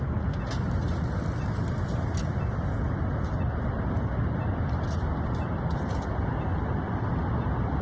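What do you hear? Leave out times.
Steady outdoor city noise: wind rumbling on the microphone mixed with passing road traffic.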